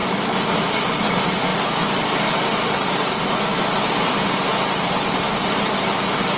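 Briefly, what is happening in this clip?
Portable band sawmill's engine running steadily while the band blade cuts through a log, its sound shifting in character a few times.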